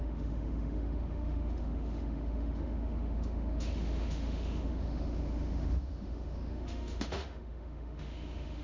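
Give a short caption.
2004 Mercedes-Benz O530 Citaro's OM457hLA six-cylinder diesel heard from inside the bus.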